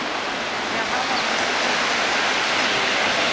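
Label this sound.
surf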